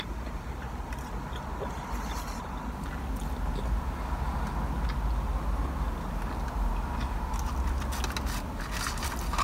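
Close-up chewing of a burger with the mouth closed, small wet clicks and rustles that come thicker near the end, over a steady low hum.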